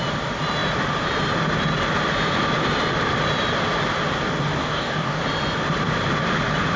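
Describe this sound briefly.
Wind rushing over the camera's microphone in paraglider flight, swelling and easing.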